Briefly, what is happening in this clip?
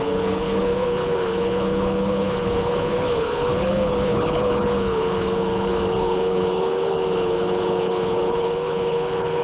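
A drone's electric motors and propellers buzzing steadily, heard from its onboard camera, with several whining tones that drift up and down as the motor speeds change in flight.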